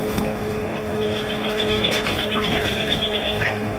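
A songbird trilling faintly: a rapid run of even, high notes, about ten a second, that starts a little over a second in and lasts about two and a half seconds, over a faint steady hum.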